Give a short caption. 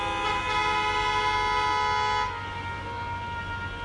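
Car horns honking in a city traffic jam over the steady low rumble of engines, with several horns sounding at once.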